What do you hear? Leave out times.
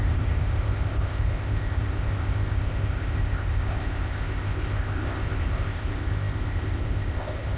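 Interior running noise of a Yongin EverLine light-rail car (a Bombardier ART train driven by linear induction motors): a steady, loud low rumble with a faint steady high whine above it.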